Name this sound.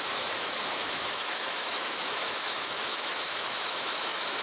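siren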